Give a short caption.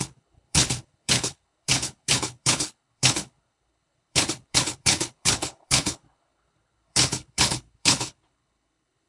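UNIS tbm de Luxe manual portable typewriter being typed on: sharp individual key strikes as the typebars hit the paper on the platen, in irregular runs of a few strokes with short pauses between.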